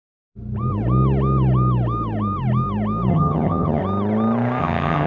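Police car siren on a fast yelp, its pitch sweeping up and down about three times a second, starting suddenly about half a second in. A car engine runs underneath, its pitch rising.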